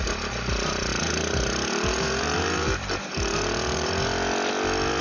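Freshly overhauled Honda Chaly CF70's small single-cylinder four-stroke engine pulling under way, its revs climbing, easing off briefly about two and a half seconds in, then climbing again. Strong wind buffets the microphone underneath.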